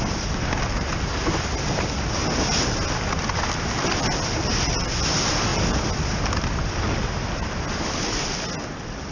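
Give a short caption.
Wind buffeting the microphone of a camera mounted on a stand-up paddleboard's nose, over the rush and splash of water along the board.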